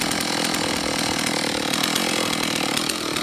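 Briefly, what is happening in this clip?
Stihl 064 AV two-stroke chainsaw idling steadily.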